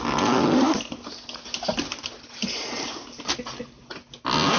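A cat growling from inside a pet backpack, upset at being shut in: a harsh growl lasting about a second at the start and a shorter one near the end, with small handling clicks and rustles between.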